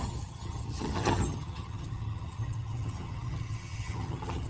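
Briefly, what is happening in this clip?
Autocar ACX refuse truck with a Heil Rapid Rail automated side arm working a trash cart: the heavy diesel-type engine runs steadily while the arm grabs and dumps the cart, with repeated clunks and knocks and hisses of the air brakes as the truck stops and pulls away.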